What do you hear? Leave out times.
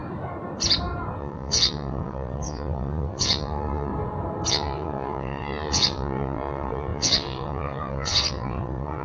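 House sparrow chirping.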